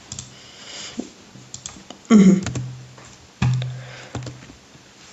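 A few separate computer mouse clicks, spaced irregularly, over a faint steady low hum.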